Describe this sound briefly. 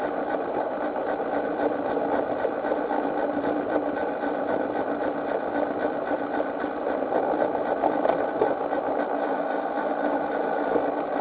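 Miniature railway train running steadily along its track: a continuous mechanical running sound of its drive and wheels on the rails, with a constant hum that holds one pitch throughout.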